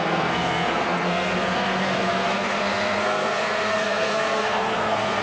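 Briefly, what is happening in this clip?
Several Wissota Mod 4 dirt-track race cars with four-cylinder engines running hard around the oval, their engine notes overlapping and rising and falling in pitch as the pack goes around.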